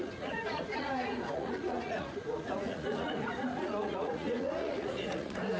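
Indistinct background chatter: several people talking at once in a room, no single voice clear.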